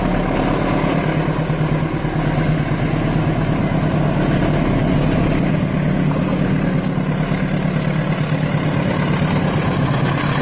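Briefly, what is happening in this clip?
Diesel-electric locomotive engine running with a steady low drone.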